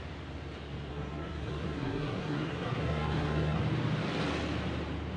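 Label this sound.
vehicle engine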